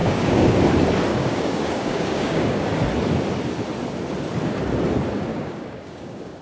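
A steady rushing noise, like surf, that swells a little and then fades away over the last couple of seconds.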